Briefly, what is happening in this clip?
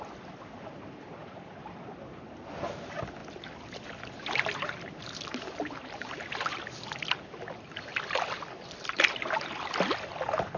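Lake water lapping in small, irregular splashes over a soft steady hiss.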